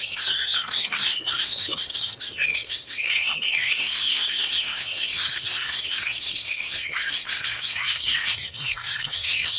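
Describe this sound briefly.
Bird-lure recording for forest birds: a dense chorus of many small birds chirping and trilling rapidly and without pause.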